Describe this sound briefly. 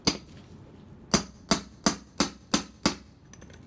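Hammer striking a steel mason's chisel held on a paving stone to cut it: a first single blow.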